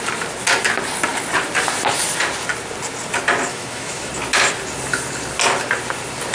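Scattered light clicks and taps, irregular and roughly one a second, with the sharpest one near the end: small objects such as crayons handled and set down on desks during quiet colouring work.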